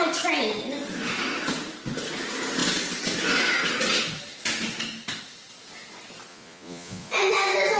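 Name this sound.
child speech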